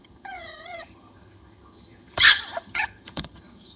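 Small puppy whining and yipping: a short cry, then a wavering whine about half a second long. Past the middle comes one sharp, loud yip and a shorter yip after it.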